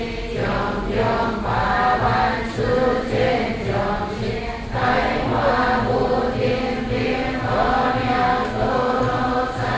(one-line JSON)
{"title": "Mengjia Longshan Temple, 萬華區, Taipei City - Chant Buddhist scriptures", "date": "2012-11-03 08:39:00", "latitude": "25.04", "longitude": "121.50", "altitude": "9", "timezone": "Asia/Taipei"}